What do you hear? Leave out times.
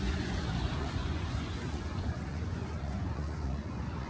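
Road traffic on a rain-wet city street: a low engine rumble.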